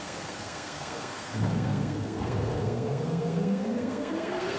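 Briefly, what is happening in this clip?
Automatic carpet washing machine.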